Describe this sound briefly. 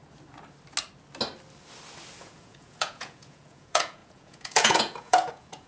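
Small metal pan and utensil handled by hand, giving a series of sharp metallic clinks and clanks with some scraping.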